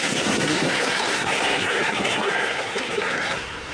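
Water pouring in a thick stream from a plastic pot into a metal cooking pot, a steady splashing rush that ends shortly before the end.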